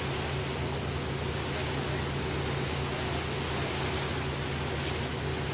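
A fireboat's engines running steadily under way, a low even drone, under a constant rush of wind and water.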